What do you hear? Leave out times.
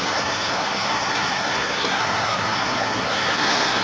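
Steady outdoor traffic noise.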